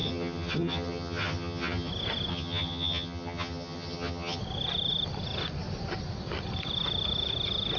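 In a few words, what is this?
cricket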